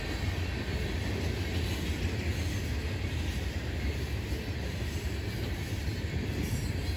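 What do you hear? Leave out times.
Freight train of hopper cars rolling past close by: a steady low rumble of steel wheels on the rails.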